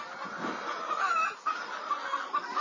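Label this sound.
chicken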